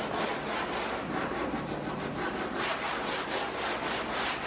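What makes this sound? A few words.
hand sanding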